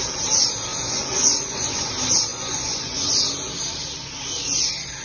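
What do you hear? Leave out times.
Fendt combi baler's bale wrapper winding silage stretch film around a round bale.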